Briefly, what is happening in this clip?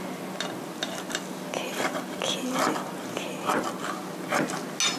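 Kitchen scissors snipping through a pan-fried dumpling pancake on a ceramic plate, with metal chopsticks holding it down.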